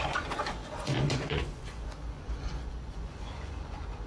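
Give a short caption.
Irregular knocks, clicks and fabric rustling as a felt beret and petersham ribbon are handled and positioned at a sewing machine.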